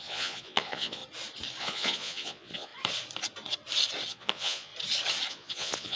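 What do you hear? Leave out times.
A spoon stirring dry gram flour with chopped herbs and spices in a bowl: faint scraping and rustling, with a few light clicks of the spoon against the bowl.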